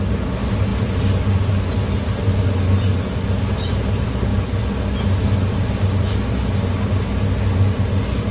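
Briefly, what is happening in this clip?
Cabbage pakoras deep-frying in a pan of oil, sizzling with scattered small pops, over a steady low hum.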